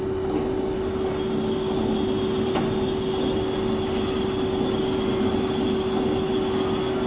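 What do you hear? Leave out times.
Cosen C-260NC horizontal band saw running.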